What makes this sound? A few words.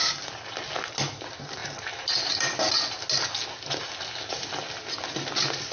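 spatula stirring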